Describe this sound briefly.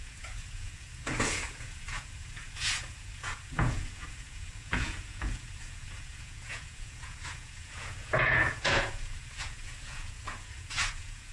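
Boerewors fried rice crackling in a pan on low heat, with scattered pops and ticks.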